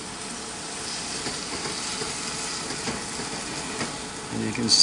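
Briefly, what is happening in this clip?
Stir-fry being tossed and stirred in a hot cast-iron wok with a slotted spatula: scattered scrapes and clicks over a steady low sizzle. The sizzle is damped because the soy sauce and ketchup just added have cooled the pan.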